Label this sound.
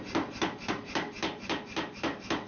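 power hammer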